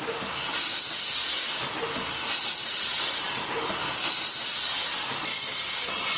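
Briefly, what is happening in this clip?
Horizontal stationary steam engine running on compressed air.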